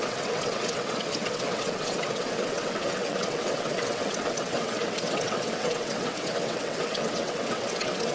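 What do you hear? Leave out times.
Rain falling on a window and the ledge outside it.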